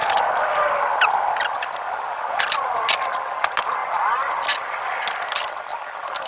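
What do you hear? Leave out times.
Thin 24 gauge sheet metal strips being handled and bent by hand on a metal-topped table: scattered light clicks, taps and rattles.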